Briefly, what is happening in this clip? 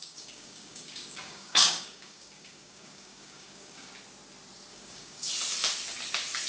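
Tempering frying in hot oil in a steel kadai.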